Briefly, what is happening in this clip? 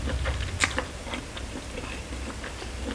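Close-miked mouth sounds of eating green papaya salad and fresh herbs: a steady run of wet chewing with crisp crunches and crackles.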